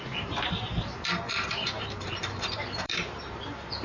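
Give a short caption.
Irregular sharp metallic clinks and clicks as the steel-plate arms and pivot parts of a homemade belt sander are handled, fitted and swung on their pivot bolt.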